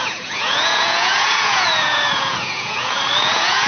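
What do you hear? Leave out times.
Corded electric drill boring a large hole into a block of old wood, with a bit that is thought to be a little dull.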